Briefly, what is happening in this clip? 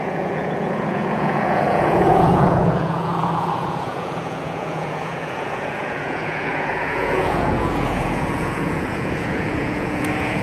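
Road traffic on a highway bridge: several cars passing one after another, engine hum and tyre noise swelling and fading.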